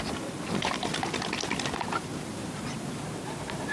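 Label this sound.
whistle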